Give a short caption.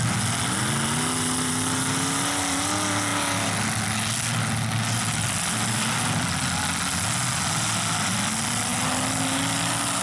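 Demolition derby cars' engines running hard, revving again and again.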